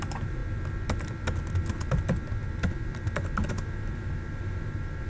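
Computer keyboard being typed on: irregular light key clicks, thickest in the middle of the stretch with one sharper click about three and a half seconds in. A faint steady high hum runs underneath.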